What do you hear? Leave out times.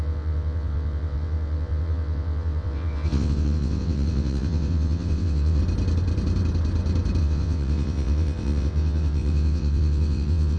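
Can-Am 6x6 ATV engine running steadily during a winch recovery of the stuck machine.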